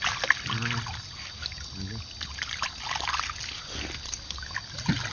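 Water trickling and dribbling steadily, with a sharp click about half a second in and faint voices murmuring in the background.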